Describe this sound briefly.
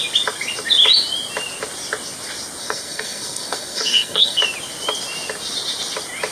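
White-browed piculet calling.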